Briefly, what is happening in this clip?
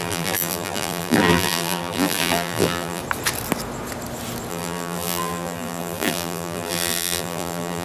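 Scattered knocks, thumps and rustling as a man climbs about in and out of an open car trunk.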